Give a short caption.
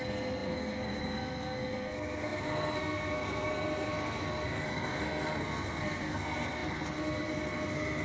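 Plastic film recycling pelletizing line running: the shredder-compactor and extruder make a steady machine noise with several steady whining motor tones.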